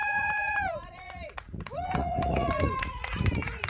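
High-pitched voices cheering in long held 'woo' shouts: one that carries on to about a second in and another about two seconds in, with scattered sharp claps.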